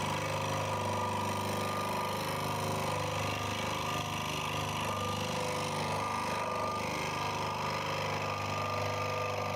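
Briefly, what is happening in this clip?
Scroll saw running steadily, its up-and-down blade cutting through a wooden board as the piece is fed and turned along a tight, curving jigsaw-puzzle line.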